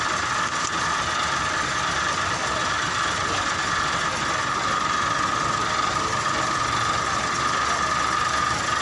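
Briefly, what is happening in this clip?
Large bus engine idling steadily, with a constant high whine over its running, and people talking around it.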